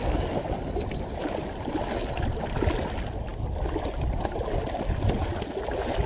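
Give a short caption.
Small waves lapping and trickling against a rocky lakeshore, with gusts of wind rumbling on the microphone that swell several times.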